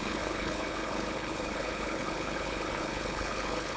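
Makita Active Air 1.5 electric air compressor running steadily, its motor and twin-head piston pump switched on just before.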